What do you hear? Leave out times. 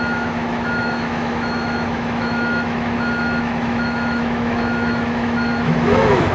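Johnston RS655 street sweeper running while its rear hopper is lowered.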